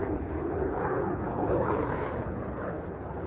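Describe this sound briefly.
Military jet flying past low overhead.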